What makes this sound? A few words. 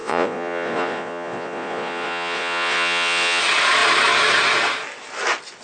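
drill bit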